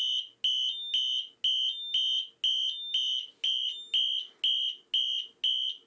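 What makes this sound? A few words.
fire alarm horn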